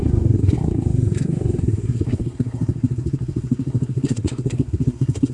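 Xpro Sail 125cc pit bike's single-cylinder four-stroke engine, its revs falling as the bike slows to a stop, then idling with an even putter from about two seconds in.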